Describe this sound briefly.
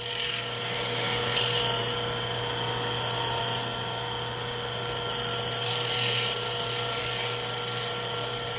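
Small wood lathe running with a steady motor hum while a hand-held turning tool cuts across the face of a spinning horn disc, flattening it, with a scraping hiss that swells and fades.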